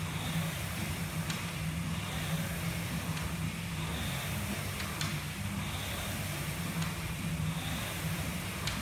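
Air rowing machine being rowed steadily: the fan flywheel whooshes with each drive, about one stroke every two seconds, with a sharp click at each stroke over a constant low drone.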